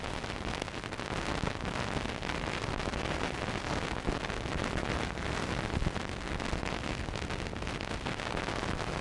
Sound effects > Objects / House appliances
stylus rotating on ungrooved vinyl record 2
ungrooved vinyl record crackle transferred with an Audio-Technica LP120 turntable